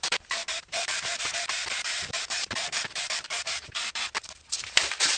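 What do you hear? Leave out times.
Dense, irregular rustling, scraping and clicking as a snare drum is stripped down.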